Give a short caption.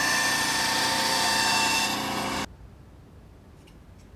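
Small benchtop band saw running and cutting a curve through MDF board.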